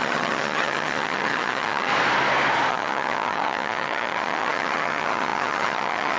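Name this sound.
tram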